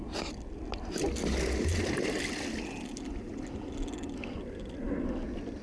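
A blue catfish thrashing at the water's surface beside a boat, with a burst of splashing loudest about two seconds in, and a few sharp knocks before it.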